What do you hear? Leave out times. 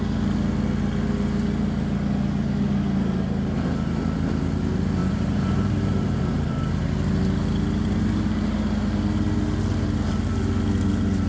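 Cub Cadet XT3 riding lawn tractor's engine running steadily under load while mowing tall grass and weeds. Its pitch dips and recovers slightly now and then.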